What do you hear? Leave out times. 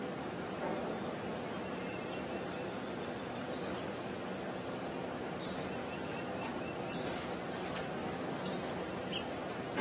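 Songbird calls outdoors.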